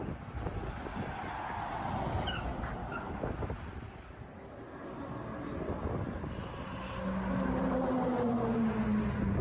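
Road vehicles passing at highway speed, one after another. The second carries a strong engine drone that is loudest near the end and drops slightly in pitch as it goes by.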